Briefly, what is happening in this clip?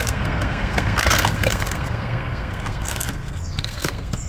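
Aluminium foil crinkling and rustling in short, irregular bursts as a foil package around a roasted lamb neck is pulled open by hand, over a low steady hum.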